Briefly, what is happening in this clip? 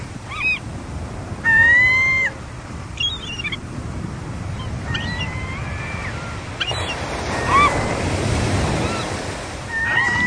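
Gulls calling over surf on the shore, with waves breaking in slow swells.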